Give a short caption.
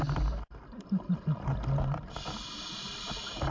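Scuba diver breathing through a regulator underwater: a hiss on each of three inhalations, with rumbling exhaust bubbles between them.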